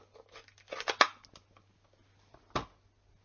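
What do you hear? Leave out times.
Handling of a plastic Stampin' Up ink pad and an acrylic stamp block.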